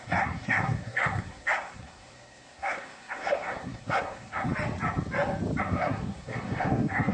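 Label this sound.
dog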